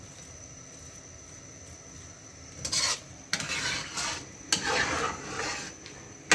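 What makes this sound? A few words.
spatula stirring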